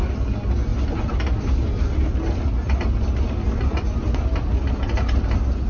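Inside a moving bus's cabin: a steady low rumble from the engine and the road, with frequent rattles and knocks from the body and fittings.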